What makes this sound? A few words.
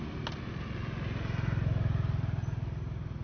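motor vehicle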